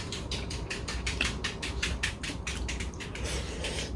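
Close-miked chewing of a soft mouthful of tomato beef bulgogi and rice: quick, regular wet smacking clicks, several a second.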